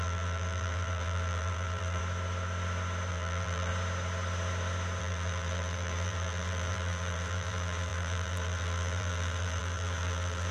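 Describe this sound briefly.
Diesel shunting locomotive's engine droning steadily with a deep hum as it hauls a long train of open freight wagons slowly past.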